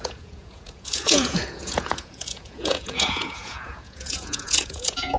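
A child's short, loud cry that falls in pitch, about half a second in, followed by a few shorter vocal sounds amid scattered crackling and rustling noises.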